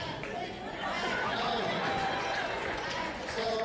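Chatter of many voices talking at once, with no single speaker standing out.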